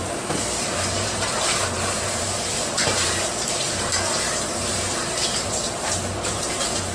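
Pork and chicken adobo simmering in a wide pan on a gas stove: a steady bubbling hiss of the boiling sauce, with two small clicks about three and four seconds in.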